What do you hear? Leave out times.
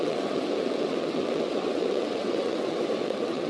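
Cabin noise of a single-engine Cessna in flight: engine, propeller and airflow blending into a steady, even noise with no distinct tone.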